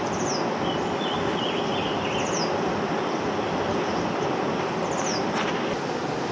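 Steady rushing of a river flowing over rocks, with a bird repeating a short, high, falling call about every two seconds and a brief twitter about a second in. One sharp click near the end.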